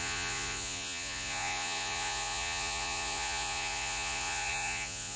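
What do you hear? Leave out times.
Taig CNC mill cutting an aluminium plate with an end mill.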